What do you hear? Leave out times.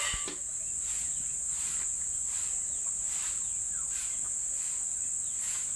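Crickets chirping.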